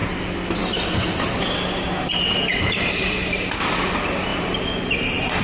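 Indoor badminton play: rackets striking a shuttlecock several times, with short high squeaks of shoes on the court floor.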